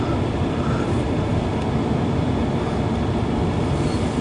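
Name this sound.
freight train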